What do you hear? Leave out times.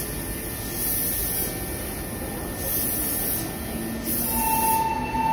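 Meitetsu 9500 series electric train standing at the platform: a steady hiss.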